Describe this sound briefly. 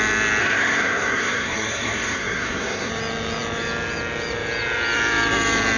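Thunder Tiger Raptor 50 nitro RC helicopter in flight.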